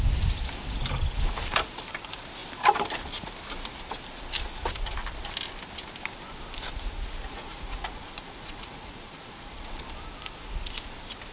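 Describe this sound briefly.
Thin bamboo strips clicking, scraping and creaking irregularly as they are pulled through and wrapped around the rim of a woven bamboo basket.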